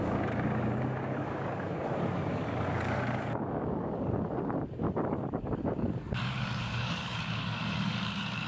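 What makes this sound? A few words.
armoured vehicle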